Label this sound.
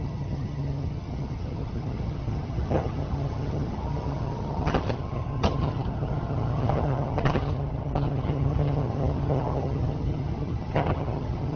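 fireworks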